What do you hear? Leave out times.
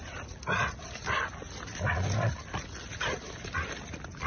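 Two dogs, a borzoi and a brown dog, growling in repeated bursts while play-fighting.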